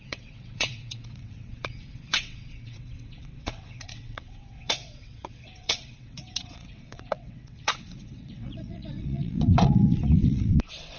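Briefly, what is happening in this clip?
A heavy knife blade striking a husked coconut held in the hand to crack its shell.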